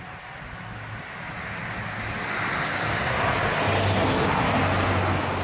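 A motor vehicle driving past, its engine and tyre noise swelling to a peak about four seconds in and then fading.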